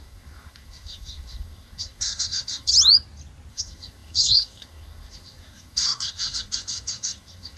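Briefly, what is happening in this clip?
A bird calling.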